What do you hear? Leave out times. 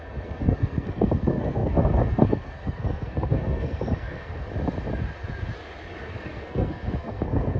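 Freight train of tank cars rolling slowly past.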